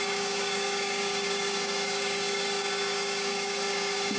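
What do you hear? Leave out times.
Metal lathe running steadily while a cutting tool turns down a small metal rod. The machine gives a constant hum and whine, with a few faint knocks along the way.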